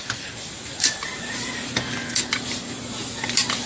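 Sharp metallic clicks, four loud ones spaced about a second apart, as pliers grip and work parts at the front of an Asahi electric fan's motor housing. A low steady hum comes in about a second in.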